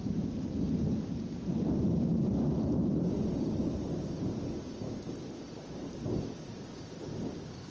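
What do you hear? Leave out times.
Thunder rumbling in several long, low rolls over a steady hiss of rain.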